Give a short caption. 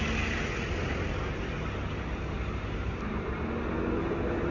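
Scania K230UB diesel city bus driving through a road junction among passing cars and a truck, a steady traffic rumble throughout.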